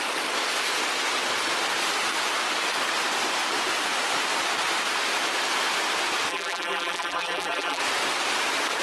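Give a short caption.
Steady rush of water from a mountain stream, with a few faint ticks over it.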